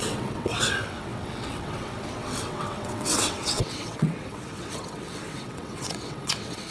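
A person eating pork ribs: scattered wet mouth sounds of biting and chewing, with a few short sharp clicks and a louder click about six and a half seconds in.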